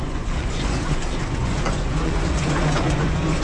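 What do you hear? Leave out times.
Rally car engine and drivetrain heard from inside the caged cockpit, running hard under load with its note holding and stepping in pitch as it is driven, over a constant rumble.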